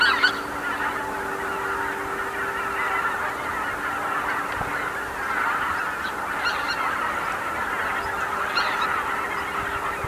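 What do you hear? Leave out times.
A large flock of greater white-fronted geese calling in flight: a dense, unbroken chorus of many overlapping honking calls.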